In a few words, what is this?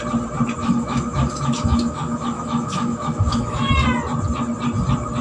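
cat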